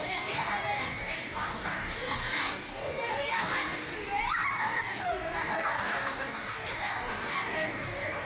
The plaza in front of the temple, Very many children are playing games, Zoom H4n+ Soundman OKM II
Shuilin Township, 雲151鄉道